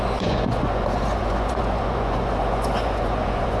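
A single sharp knock about half a second in, then a couple of softer taps, as the wooden workpiece and filler tool are handled on the bench, over a steady background hum.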